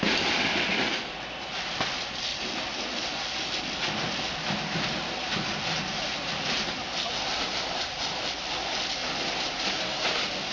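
Fire hose spraying water onto smouldering, burnt debris: a steady hiss of spray with scattered crackling.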